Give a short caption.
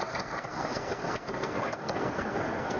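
15-inch gauge steam locomotive No. 10 'Doctor Syn', a 4-6-2 Pacific, running past close by with its passenger train, a loud steady rush of steam and running gear.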